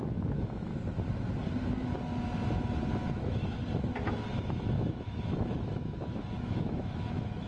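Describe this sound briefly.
Excavator's diesel engine running hard under hydraulic load as the boom and bucket work.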